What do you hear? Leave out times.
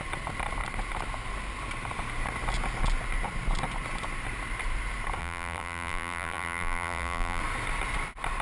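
Steady rush of wind and tyre noise picked up by a GoPro on a Mongoose mountain bike riding along a paved street, with small rattles and clicks from the bike.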